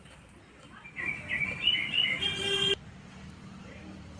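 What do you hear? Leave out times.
Small birds chirping in repeated short clusters, over dry crackling and rustling as dried poppy seed pods are broken open and their seeds shaken out.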